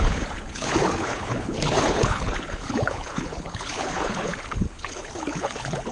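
Double-bladed kayak paddle dipping into pond water, with splashing and dripping from the blade, in strokes about once a second.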